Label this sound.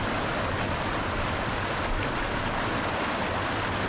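stream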